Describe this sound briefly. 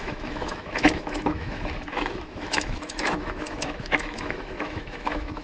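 Mountain bike climbing a loose gravel and dirt track: the Fast Trak tyres crunch over stones while the bike gives off a constant run of irregular clicks and rattles.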